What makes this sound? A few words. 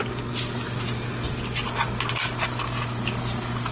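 handling noise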